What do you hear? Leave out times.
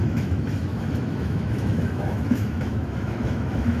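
Freight train cars rolling past below, a steady rumble and clatter of wheels on the rails.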